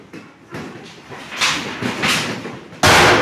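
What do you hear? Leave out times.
Knocks and thumps from large metal cooking pots and utensils being moved and set down.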